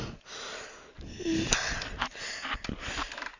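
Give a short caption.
Close-up breaths and mouth noises of someone licking a salt lamp.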